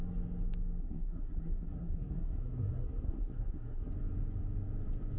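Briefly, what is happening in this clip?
Cabin noise inside a Toyota RAV4 Hybrid driving while towing a caravan: a steady low road rumble under the engine's hum.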